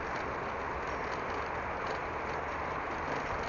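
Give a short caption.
Steady rolling noise of a bicycle ridden along a herringbone brick-paved path.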